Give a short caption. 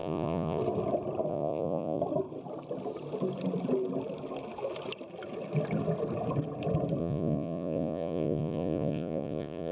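Underwater sound picked up by a diving camera: continuous bubbling and gurgling from scuba divers' regulators as they breathe out, with a few short low hums now and then.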